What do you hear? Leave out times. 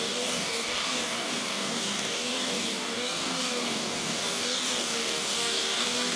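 A small motor whirring steadily, with a slightly wavering hum and a hiss on top.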